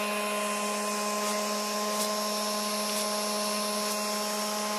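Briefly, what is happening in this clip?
Electric detail sander running on a wooden tabletop: a steady, even buzzing hum with the pad rubbing over the wood.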